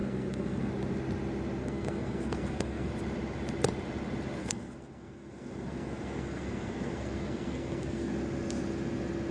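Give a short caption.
Car engine and road noise heard from inside the moving car's cabin, a steady low hum.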